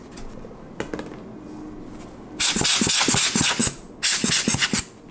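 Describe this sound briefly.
A blower brush's bristles flicking quickly across a Nikon F3 focusing screen.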